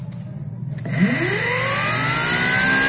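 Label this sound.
electric motor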